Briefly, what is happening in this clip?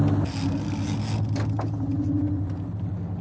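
Sportfishing boat's engines running with a steady low drone. Three short stretches of rushing noise pass over it.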